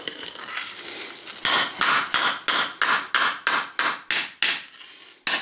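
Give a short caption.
Hand hammer striking a hot 12-gauge sheet-iron skillet blank on an anvil.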